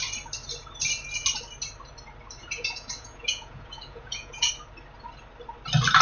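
Metal chain and shackles clinking and rattling on a trawler's deck fittings, with a low steady hum of the boat's engine underneath. About five and a half seconds in comes a loud rush of noise lasting about a second.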